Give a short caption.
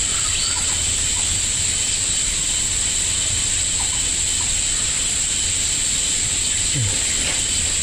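Steady high-pitched drone of insects in tropical forest, with a few faint bird chirps and a low rumble underneath.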